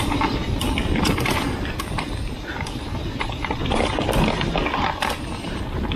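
Mountain bike descending a dirt forest trail at speed: steady tyre noise and wind rumble on the microphone, with frequent sharp clicks and rattles from the bike over bumps, a cluster of louder knocks about three and a half seconds in.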